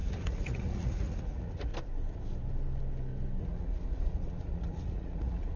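A 4x4's engine running at low speed, heard from inside the cab as it drives through a shallow, rocky river. The cabin rattles and clicks throughout, with a couple of sharp knocks about two seconds in.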